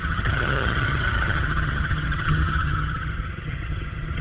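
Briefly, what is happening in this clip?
Honda CRF250X dirt bike's single-cylinder four-stroke engine running at low revs, rising and falling with the throttle while picking slowly over rocks, with clattering and scraping from the bike. A few sharp knocks stand out.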